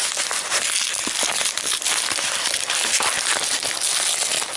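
Yellow padded envelope rustling and crinkling in the hands as its contents are pulled out, a dense, continuous run of small crackles.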